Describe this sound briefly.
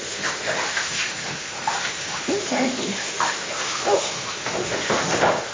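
Water running and splashing in a bathtub while hands wet and rub a long-haired cat's fur: a steady rush of water broken by frequent small splashes.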